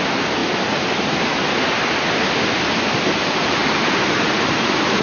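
Maral Waterfall's water rushing: a steady, even hiss of falling water with no breaks.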